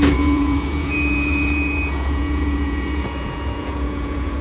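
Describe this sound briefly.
Diesel engines of a wheel loader and a rear-loader garbage truck running steadily, with hydraulic whines that rise in pitch as the loader's bucket is lifted and tipped over the truck's hopper. Sharp clanks and thuds of metal and dumped debris come a handful of times.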